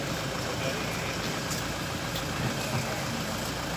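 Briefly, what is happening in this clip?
Vehicle engine idling steadily, with indistinct voices talking over it.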